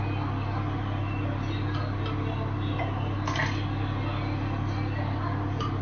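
Steady low hum of a fan oven running as it preheats, with a faint clink of a metal measuring spoon about three and a half seconds in.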